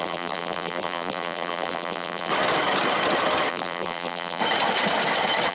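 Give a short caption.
Vintage stationary engines running, with a steady, rapid knocking beat.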